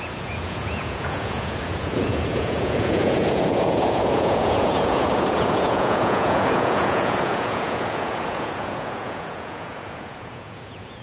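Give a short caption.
Ocean surf.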